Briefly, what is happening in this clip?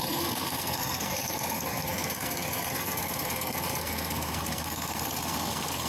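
Rice combine harvester running close by as it moves through the paddy: its diesel engine and header machinery make a steady, loud mechanical din.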